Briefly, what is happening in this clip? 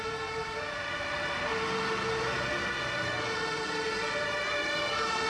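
German fire engines' two-tone sirens (Martinshorn) sounding together and out of step as the turnout pulls away.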